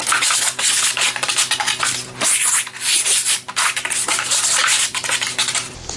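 Sanding block with 120-grit sandpaper rubbed by hand in quick back-and-forth strokes along the cut edge of a laminate sheet, knocking off its sharp, chippy edges. The rasping strokes stop about five and a half seconds in.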